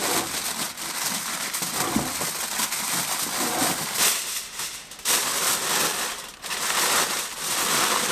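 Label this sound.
aluminium foil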